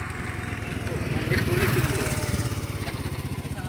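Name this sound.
engine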